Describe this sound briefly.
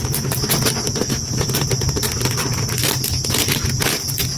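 Irregular crinkling, tearing and clicking of fish and shrimp being handled and cleaned by hand, in uneven bursts, over a faint steady high whine and low hum.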